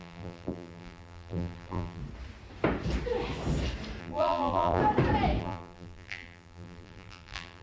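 Thuds and slams of wrestlers' bodies hitting the boards of a wrestling ring, several knocks in the first three seconds with the heaviest slam near three seconds in. A loud shout rises over it about halfway through, followed by a few lighter knocks.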